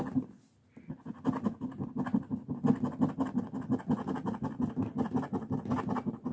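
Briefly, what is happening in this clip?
A coin edge scratching the latex coating off a paper scratch-off lottery ticket in quick back-and-forth strokes.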